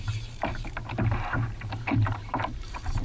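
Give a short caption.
Water slapping and knocking against a kayak's hull in small chop.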